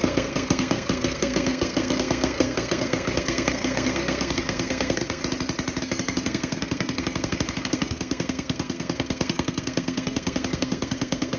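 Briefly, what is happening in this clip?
A Musa Whippet 10cc four-stroke flathead miniature gasoline engine running loudly and steadily with a fast, even firing rhythm.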